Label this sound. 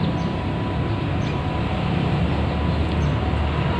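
machinery rumble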